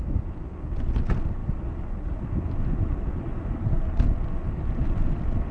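Wind buffeting the microphone of a camera moving along a road, a low fluttering rumble, with a couple of short ticks or rattles about half a second in and again about three and a half seconds in.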